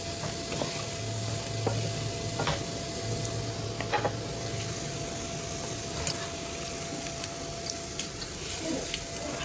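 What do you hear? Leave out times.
Gulab jamun dough balls sizzling steadily as they deep-fry in hot oil in a wok, stirred and turned with a spoon that clicks sharply against the pan now and then. A faint steady hum runs underneath.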